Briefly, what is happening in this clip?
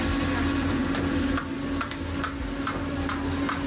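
Commercial gas wok burner with its forced-air blower running with a loud, steady roar and hum.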